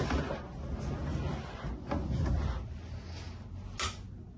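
Cup sealing machine being handled: sharp clacks near the start and about four seconds in, with softer rattling and shuffling in between.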